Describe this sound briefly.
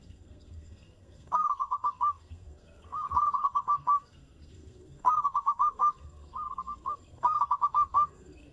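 Zebra dove (perkutut) singing.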